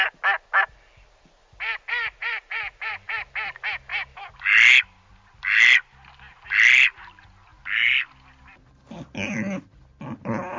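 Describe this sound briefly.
Female mallard duck quacking.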